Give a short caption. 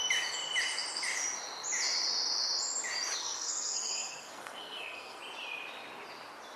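Woodland birdsong from several birds calling over a steady outdoor hiss.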